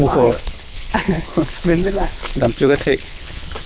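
A man's voice talking in short phrases, with a faint steady high-pitched tone underneath.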